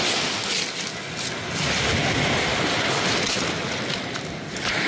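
Sea surf washing on the shore, swelling and easing, with wind buffeting the microphone and a few short clicks.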